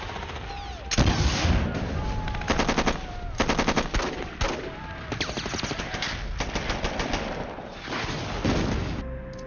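Battle gunfire: single rifle shots mixed with rapid machine-gun bursts, with short whining glides between the shots. Near the end the firing thins out and a steady low hum is left.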